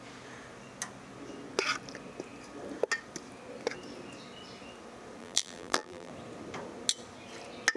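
Stainless steel tongs clinking against a metal mixing bowl and the grill grate as chicken wings are picked up and laid down: sharp, irregular clinks about once a second.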